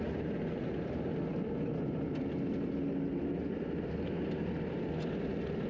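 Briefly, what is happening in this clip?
Takeuchi TL250 compact track loader's diesel engine running steadily at working throttle, driving a hydraulic skid-steer brush cutter that is mowing through grass and brush.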